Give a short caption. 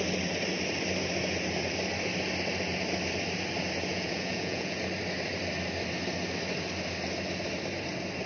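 Kubota DC-105X combine harvester running while harvesting rice: a steady diesel engine drone with a constant low pitch.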